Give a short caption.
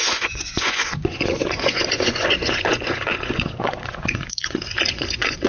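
Close-miked wet eating sounds of saucy Chapagetti black bean noodles being lifted, slurped and chewed.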